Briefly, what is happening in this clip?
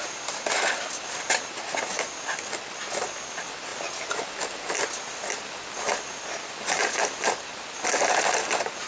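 Homemade magnet-and-coil motor on a bicycle-spoke axle, its wire brush clicking against the paint-segmented spoke that serves as a commutator.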